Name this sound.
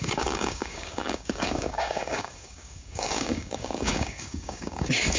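footsteps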